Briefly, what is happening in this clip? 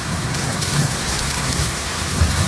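Heavy thunderstorm rain pouring onto a wooden porch deck and yard, a steady hiss.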